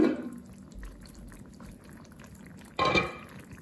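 Glass lid of a slow cooker being handled and lifted off: a sharp clink at the start, then another clink with a brief ring about three seconds in.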